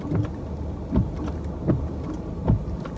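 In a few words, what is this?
windshield wiper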